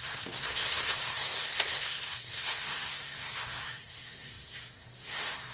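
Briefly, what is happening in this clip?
A few quick knocks.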